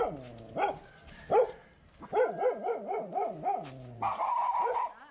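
Dogs barking behind a gate in quick runs of short barks, several a second, with a brief pause in between and a longer, higher sound near the end.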